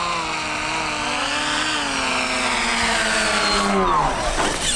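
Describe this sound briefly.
Twin battery-powered electric motors and propellers of an RC plane buzzing in flight, their pitch wavering up and down as the motor speeds are varied to steer.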